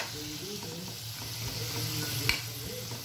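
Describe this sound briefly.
Sliced chayote stir-frying in a metal pan.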